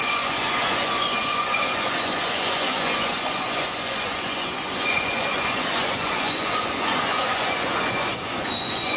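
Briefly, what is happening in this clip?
Narrow-gauge train cars rolling along a curving track: a steady rumble of wheels on rail, with thin, high-pitched squeals from the wheels grinding against the rails on the curve that come and go.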